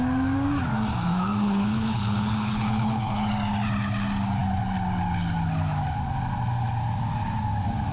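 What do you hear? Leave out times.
Drift car's engine revving up and down while the car slides sideways through the corners, its tyres squealing and skidding.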